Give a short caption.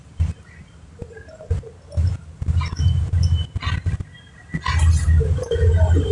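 Handling sounds of cardboard matchboxes and a small plastic glue bottle being worked by hand: scattered clicks and taps, with stretches of low, uneven background sound.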